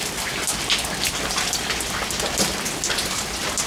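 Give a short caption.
Raindrops falling into a small garden pond and onto ivy leaves.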